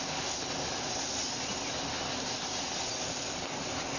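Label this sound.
straw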